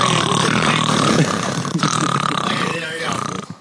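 Speech: several men talking over one another, with laughter mixed in.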